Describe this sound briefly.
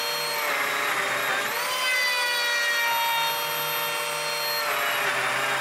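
Lamello Zeta P2 joiner's motor running while it cuts P-System slots in a wooden face frame, its whine rising and dipping a few times as the cuts are made.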